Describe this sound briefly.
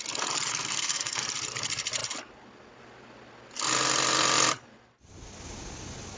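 Industrial sewing machine stitching heavy webbing strap onto PVC tarp in short runs.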